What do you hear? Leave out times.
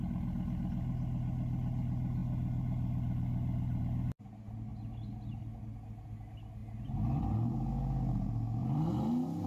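2005 Chevy Silverado's 5.3-litre V8 through a Flowmaster 10 Series exhaust.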